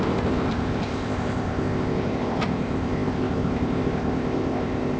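Heavy rotator wrecker's engine and boom hydraulics running steadily with an even hum while the boom is worked from a remote control.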